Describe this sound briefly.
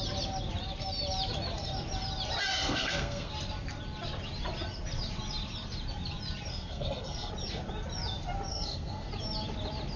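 Red junglefowl clucking and calling.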